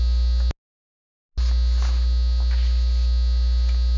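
Loud, steady electrical mains hum in the recording, a low drone with a ladder of overtones. It cuts out to dead silence just under a second in and comes back about a second later, as at an edit join.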